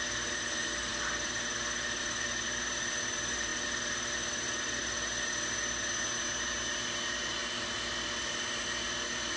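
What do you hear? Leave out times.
Milltronics RW15 CNC vertical machining center powered up and running, a steady whirring hum with several high, steady whines.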